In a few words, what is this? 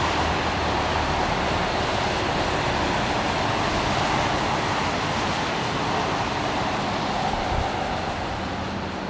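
jet airliner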